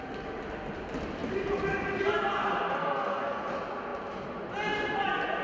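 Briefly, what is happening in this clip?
Indoor futsal play: the ball is kicked and bounces on the hard court.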